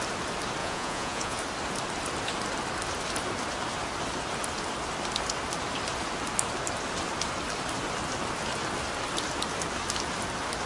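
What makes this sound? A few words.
rain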